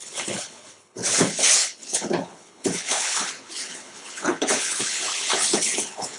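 Packaging rustling and crinkling as things are lifted out of a cardboard box: plastic-wrapped parts and loose foam packing peanuts. It comes in irregular bouts, with a steadier stretch of rustling in the second half.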